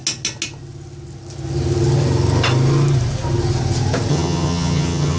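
Spatula scraping and tapping the bottom of an aluminium stockpot in quick strokes, about five a second, as butter melts in it. From about one and a half seconds in, a loud low mechanical hum like a passing engine takes over for some four seconds, with a few light ticks of the spatula over it.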